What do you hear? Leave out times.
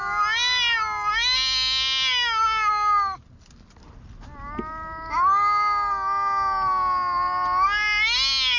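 Two cats yowling at each other in a quarrel, a loud standoff of long, drawn-out calls that waver up and down in pitch. The calls come in three long stretches.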